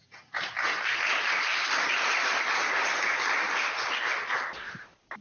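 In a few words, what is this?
applause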